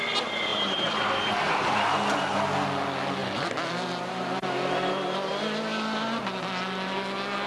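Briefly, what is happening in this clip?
Rally car driven hard on tarmac: the engine note climbs and drops in steps through gear changes and lifts off for corners.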